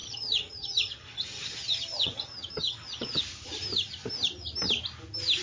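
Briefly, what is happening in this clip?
Baby chicks peeping nonstop.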